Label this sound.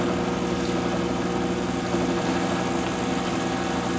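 espresso machine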